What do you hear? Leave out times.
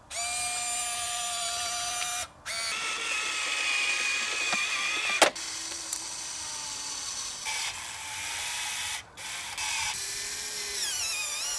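Small electric motors and gearboxes of a Huina radio-controlled excavator whining as it works, the pitch shifting in steps as different motors start and stop.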